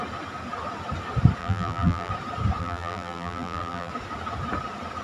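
Soft handling noises as hands work the yarn strip and a crochet hook against the table: a few dull low thumps in the first half. A steady high-pitched hum runs underneath throughout.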